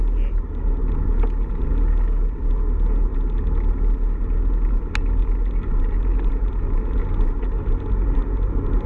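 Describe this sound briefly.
Steady low rumble of wind buffeting the microphone of a camera riding on a moving bicycle, mixed with road noise from the ride.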